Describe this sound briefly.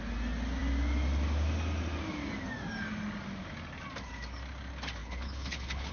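2005 diesel automated side-loader garbage truck with an Amrep body at work.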